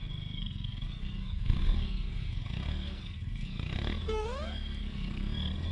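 Dirt bike engine running, with a louder surge about one and a half seconds in. Twice in the second half a short rising whine cuts in over it.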